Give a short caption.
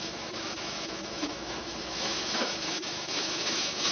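Thin plastic grocery bags rustling and crinkling as they are handled and emptied.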